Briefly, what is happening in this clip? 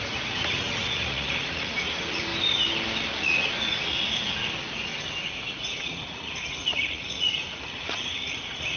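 Outdoor ambience.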